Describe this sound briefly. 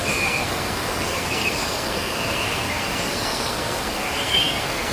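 Several birds calling over a steady, even hiss: short repeated chirps and whistles throughout.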